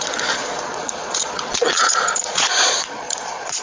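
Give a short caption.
Scattered sharp metallic clicks and jingles from handling police gear, such as handcuffs and keys.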